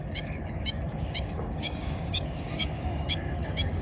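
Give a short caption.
Birds chirping.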